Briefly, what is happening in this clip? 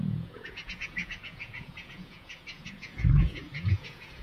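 Short low grunts and growls from two lions holding a warthog in a suffocating bite.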